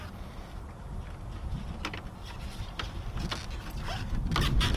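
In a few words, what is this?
adhesive tape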